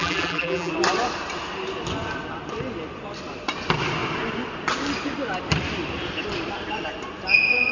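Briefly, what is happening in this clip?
Badminton rally on an indoor court.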